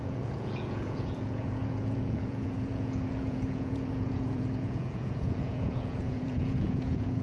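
A steady engine drone with a low, even hum that holds throughout, slightly louder near the end.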